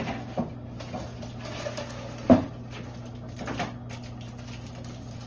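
A baking tray being slid into a countertop toaster oven and set on its wire rack: a series of light knocks and clicks, with one louder clank about two and a half seconds in, over a steady low hum.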